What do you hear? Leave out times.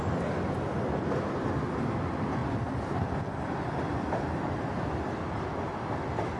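Suburban electric train under way, heard from aboard: a continuous rumble and clatter of wheels on the rails.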